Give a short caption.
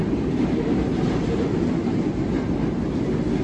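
R68A subway train running past the platform: a steady, loud rumble of steel wheels on rail with rhythmic clacking.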